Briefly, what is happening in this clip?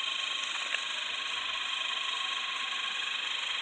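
Steady whine of the two small battery-powered electric motors turning a popsicle-stick model helicopter's tandem rotors, holding several fixed high tones.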